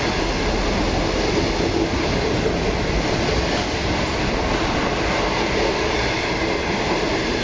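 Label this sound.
passenger train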